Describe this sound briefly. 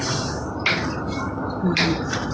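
Wooden spatula scraping and knocking against a steel wok, several times, as tempe and quail eggs are stirred through kecap manis and oil. Under it a steady low sizzle of the sauce cooking down with little water left.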